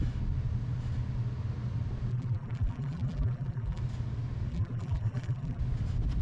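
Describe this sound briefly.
A steady low hum, with a few light metallic clicks and clinks as a new intake plenum is set by hand onto a 7.3 Powerstroke diesel engine.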